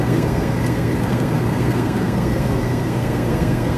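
Steady low machinery hum with a faint high whine: constant background noise from running equipment or ventilation, with no distinct events.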